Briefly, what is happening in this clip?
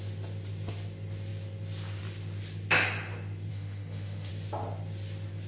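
A few sudden knocks and clunks of kitchen items being picked up and set down as a small bowl and glass oil bottles are cleared off the counter.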